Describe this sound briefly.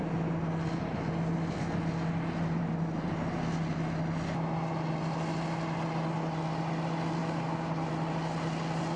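Caterpillar D8K crawler tractor's diesel engine running steadily under load as it tows a loaded 463G scraper across the ground.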